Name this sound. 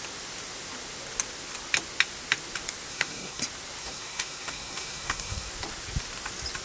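animals eating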